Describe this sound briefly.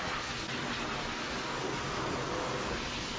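Small hose-fed pet dryer blowing a steady hiss of rushing air into a dog's wet coat.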